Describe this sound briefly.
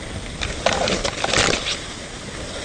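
Mountain bike rolling down a snowy trail, with a low rumble from the tyres and bike.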